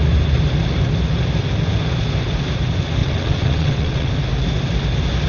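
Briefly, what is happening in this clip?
Steady low rumble of a car driving on a wet expressway, heard inside the cabin.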